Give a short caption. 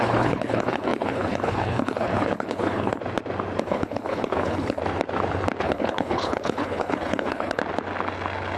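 Fireworks display.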